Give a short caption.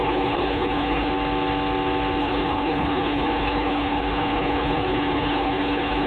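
Steady electrical hum made of several unchanging tones.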